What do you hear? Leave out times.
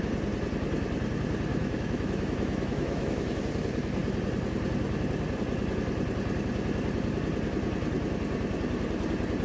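Engine-driven rice milling machine (selep padi) running steadily while milling paddy: a loud, constant machine noise that holds the same throughout.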